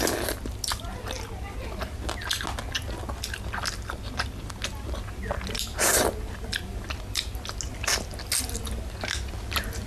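Close-up mouth sounds of eating rice and fish curry by hand: wet chewing with frequent small clicks and smacks. Louder sucking sounds come near the start and about five and a half seconds in, as fingers go to the mouth. A steady low hum runs underneath.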